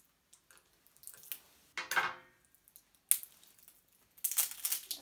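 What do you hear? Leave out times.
Plastic wrapping crinkling and tearing, with scissors snipping, as the seal is cut off a small slime tub; the noises come in short, irregular bursts with scattered clicks of the plastic tub being handled.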